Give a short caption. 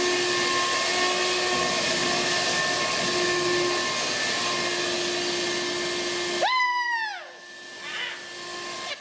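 Vacuum cleaner running steadily inside a car.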